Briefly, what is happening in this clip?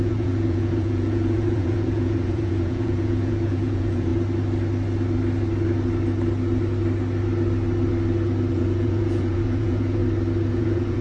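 Steady machine hum: a low drone with two higher steady tones above it.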